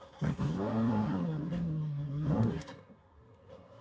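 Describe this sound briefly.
Skoda Fabia R5 rally car's turbocharged four-cylinder engine revving loudly in two bursts, the pitch rising and dipping within each, while the car is nearly at a standstill on a hairpin.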